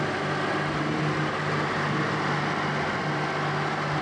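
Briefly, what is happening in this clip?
Farm tractor engine running steadily at low speed as the tractor pulls a float slowly past.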